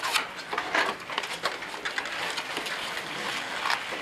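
Scattered light taps, clicks and rustles of foam clamshell takeout boxes, plastic forks and paper being handled at a table.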